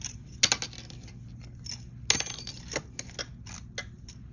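Metal costume jewelry pieces clinking together and clicking against a magnet as they are tested for magnetism: a dozen or so irregular sharp clinks, the loudest about two seconds in. The pieces prove magnetic, a sign of base metal rather than gold or silver.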